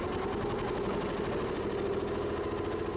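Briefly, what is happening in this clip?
A wooden boat's engine running with a fast, even chugging.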